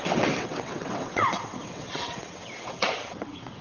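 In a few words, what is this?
hoe digging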